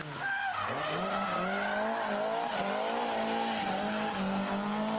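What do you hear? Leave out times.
Rally car engines revving hard through several passes, the pitch climbing through the gears and dropping sharply on lifts and downshifts, with tyres squealing through corners.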